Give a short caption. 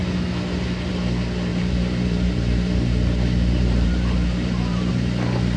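Maytag top-load washing machine spinning its drum: a steady low motor hum with the drain pump running, slowly growing a little louder as the spin goes on.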